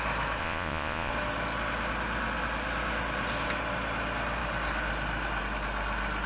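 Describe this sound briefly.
1987 Ford F700 dump truck's 6.6L six-cylinder diesel idling steadily.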